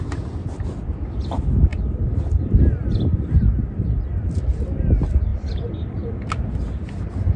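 Outdoor ambience: wind rumbling on the microphone, with scattered light clicks and a few faint bird chirps about two and a half seconds in.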